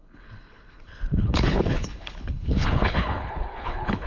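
Bouncing on a trampoline with a trick scooter: starting about a second in, a run of heavy thuds and knocks with a rushing noise as the rider jumps and whips the scooter around.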